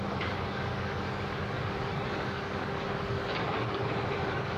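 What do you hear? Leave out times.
Steady mechanical drone with a constant hum, broken by a few sharp knocks.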